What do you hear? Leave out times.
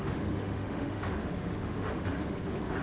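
Indesit IDC8T3 condenser tumble dryer running mid-cycle: a steady low rumble of the motor and turning drum, with irregular light clicks and knocks as the load tumbles.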